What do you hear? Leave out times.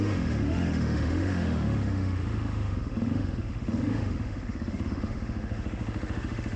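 Dirt bike engine revving up and down as it is ridden over a rough trail, with clatter from the bike.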